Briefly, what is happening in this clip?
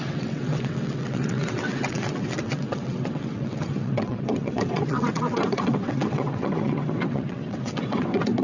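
Irregular metallic clinks and taps of brass pipe fittings and tools being handled.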